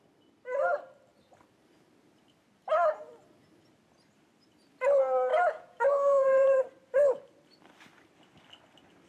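Beagles baying on a snowshoe hare's trail: a short bay about half a second in, another a couple of seconds later, then three close together, the middle two long and drawn out.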